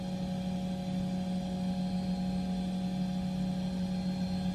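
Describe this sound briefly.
Industrial machine running steadily: a constant hum with several fixed higher tones over it.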